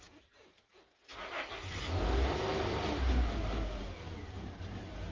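A 2005 Nissan Pathfinder R51's 4.0-litre V6 dies away to a stop, then is restarted after about a second of quiet. It catches and flares to around 2,000 rpm, and the revs fall back to idle.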